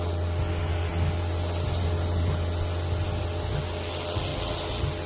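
Kärcher K5 Compact pressure washer running, its Dirt Blaster rotating lance spraying a concrete paving slab: a steady hiss of the water jet over a steady low hum.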